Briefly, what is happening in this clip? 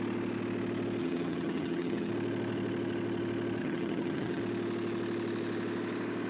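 Small diesel generator set's engine running steadily with an even hum.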